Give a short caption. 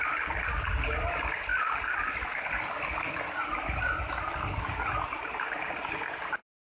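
Rainforest ambience: a dense, unbroken texture of short chirps and calls under a high hiss.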